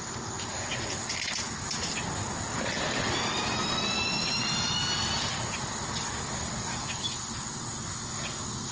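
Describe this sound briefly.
Steady high insect buzz, likely crickets.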